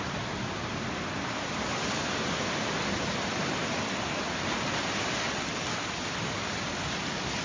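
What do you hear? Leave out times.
Ocean surf washing and foaming over rocks, a steady rushing hiss of white water.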